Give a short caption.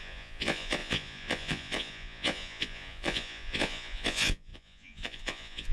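Fireworks being fired at close range.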